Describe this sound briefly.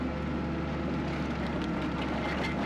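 Tracked skid steer's engine running steadily under load as it drives forward grading dirt, heard from inside the open, doorless cab, with light clicks and rattles from the machine throughout.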